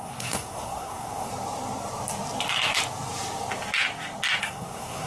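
Board-game tokens being picked up and set down on a tabletop: light clicks and taps, one about half a second in, a short cluster near the middle and a few more near the end.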